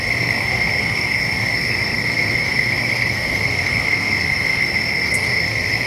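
A chorus of crickets trilling steadily and faintly, with one brief, higher chirp about five seconds in.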